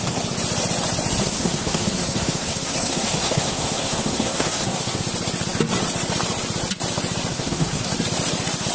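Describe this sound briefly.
Dense, continuous splashing of many fish thrashing in the shallow water of a drawn-in seine net. A steady low motor hum runs underneath.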